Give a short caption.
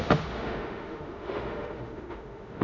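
Large Japanese aerial firework shells bursting.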